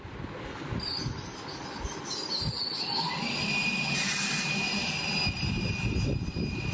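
Dental scaler running during a teeth scaling, a steady high whine over a hissing noise, the whine setting in about three seconds in.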